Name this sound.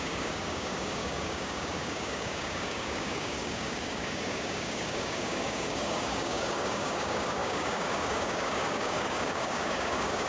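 stream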